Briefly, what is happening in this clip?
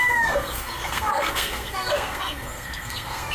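Chickens clucking.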